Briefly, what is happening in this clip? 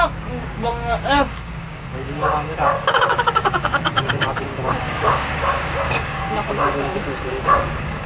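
Short bursts of a person's voice, with pauses between them, a few brief clicks or crunches in between, and a steady low hum underneath.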